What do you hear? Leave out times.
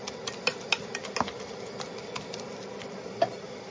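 Curried sausages sizzling in a baking dish on a Weber Q grill as tongs stir them.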